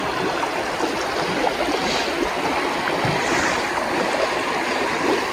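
A steady, even rushing noise with no pauses or distinct events.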